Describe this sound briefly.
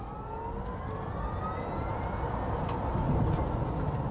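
Rimac Nevera's quad electric motors whining inside the cabin, the whine rising in pitch as the car accelerates hard, over steady tyre and road noise.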